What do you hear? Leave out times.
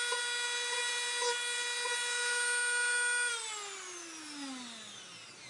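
Dremel 200-series rotary tool with a sanding drum, sanding into a plastic box. It spins up quickly to a steady high whine with a grinding hiss.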